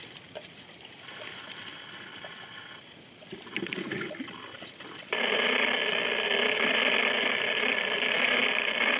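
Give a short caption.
A loud, steady trilling chorus of calling insects.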